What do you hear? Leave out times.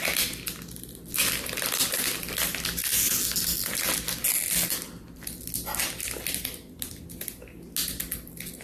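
Foil Pokémon booster pack wrapper crinkling in irregular bursts as it is torn open and handled by hand, with short pauses between.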